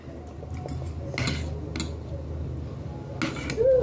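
A few separate light clicks and clinks of metal cutlery against a plate of rice, with a brief vocal sound near the end.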